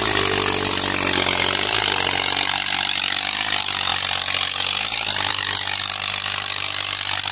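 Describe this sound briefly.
Eicher 557 tractor's three-cylinder diesel engine running steadily under heavy load as it drags two disc harrows through deep soil.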